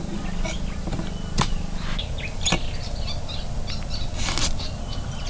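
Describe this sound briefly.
A heavy cleaver knocking now and then against a wooden chopping block while a whole fish is scaled and cut, about a dozen sharp, irregularly spaced strokes, with birds chirping.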